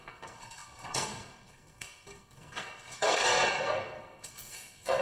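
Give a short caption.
Hard objects knocking and clattering as tiling materials are handled.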